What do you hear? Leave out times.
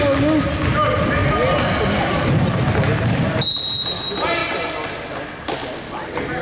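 Indoor basketball game sounds in a large echoing gym: a ball being dribbled on the hardwood floor, sneakers squeaking, and spectators talking and calling out.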